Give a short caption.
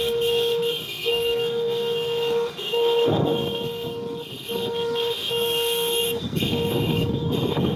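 Car horns honking.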